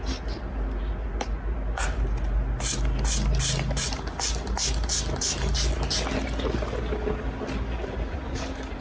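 Small plastic pump spray bottle spritzing onto the hand: about a dozen quick sprays, roughly three a second, after a single click.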